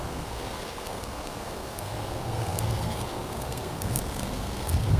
Suchy Las, road near allotments - plastic envelope in the air
a piece of plastic attached to the fence, fluttering in the wind.